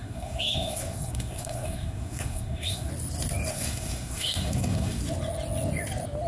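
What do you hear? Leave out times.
Birds calling.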